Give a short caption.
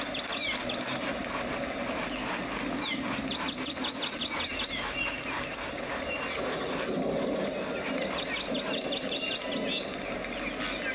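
Small birds chirping.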